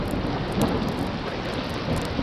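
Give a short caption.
Thunderstorm: steady heavy rain with rolling thunder.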